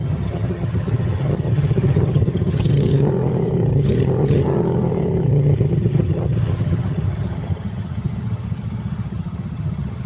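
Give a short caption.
Honda Gorilla's small four-stroke single-cylinder engine, breathing through an OVER aftermarket muffler, idling steadily.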